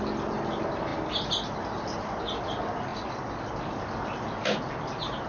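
Small finches at a tube feeder giving short, high chirps here and there, with one sharp click a little before the end, the loudest sound, over a steady background hiss. A low hum fades out in the first second.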